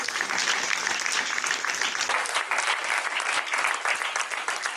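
Audience applauding: many people clapping at once, a loud, dense patter of claps.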